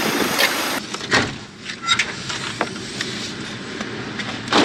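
Outdoor background noise, then a few sharp clicks and knocks inside a small van, loudest about a second in, with a longer knock and rustle near the end.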